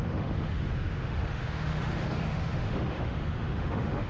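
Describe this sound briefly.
Wind rumbling on the microphone of a camera on a moving motorbike, over the running sound of the bike and surrounding road traffic.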